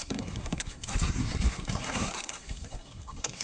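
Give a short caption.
Wind buffeting the microphone in gusts: a low rumble that swells and dies away, with a hiss of wind over it.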